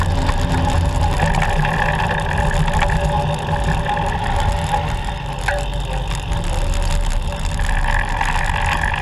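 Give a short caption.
Road and traffic noise from a moving recumbent trike in city traffic.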